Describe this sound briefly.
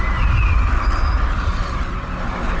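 Outdoor road noise: wind rumbling on the microphone over a steady traffic hum.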